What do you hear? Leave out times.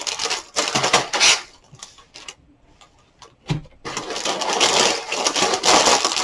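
Plastic bags of LEGO pieces crinkling, with the bricks inside rattling and clinking as they are handled.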